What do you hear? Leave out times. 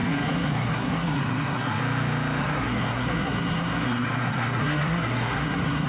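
Steady low machine hum of the SST 2200 Turbo vacuum oven running under vacuum (about 74 millitorr) while it holds a soak at 275 °C.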